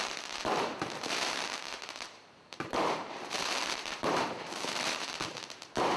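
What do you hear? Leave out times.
Standard Fireworks Champagne Sparkle multi-shot cake firing.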